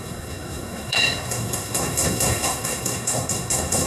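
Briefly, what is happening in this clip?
Hand wire whisk beating a mixture in a bowl in quick, regular strokes that clink against the bowl, as sugar is added a little at a time.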